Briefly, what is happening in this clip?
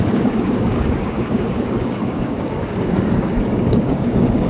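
Miniature railway train running along the track, its riding-car wheels giving a steady, dense rattle and clatter on the rails.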